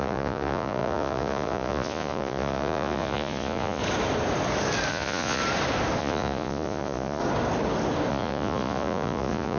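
Steady background noise of a large indoor shopping mall, a hum of ventilation and distant activity, with a brief swell of hiss about four and a half seconds in.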